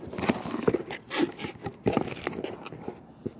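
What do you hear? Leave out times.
Plastic packaging bags crinkling and rustling as parts are handled out of a cardboard box, with scattered clicks and knocks.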